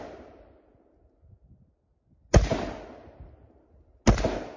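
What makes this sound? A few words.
rifle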